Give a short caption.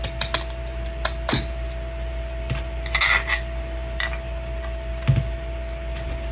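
Small flush cutters and a metal pick snipping, clicking and prying at a 3D-printed plastic goggle frame, trimming off support material.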